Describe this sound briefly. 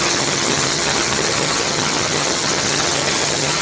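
Heavy rain falling and muddy floodwater running across a road: a loud, steady, unbroken rush of water noise.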